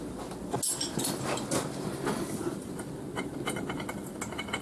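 Steel spanners clinking against a nut and bolt as they are fitted on, with a few sharp clinks and then a quick run of light metal ticks near the end.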